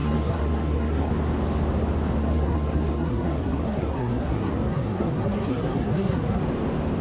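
Large car ferry's engines running as she gets under way, a steady low drone with a few held low tones and a hiss of noise above them.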